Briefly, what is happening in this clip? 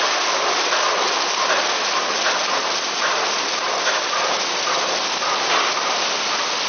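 Automatic tunnel car wash at work: rotating brushes scrub the car's body under water spray, a steady splashing hiss.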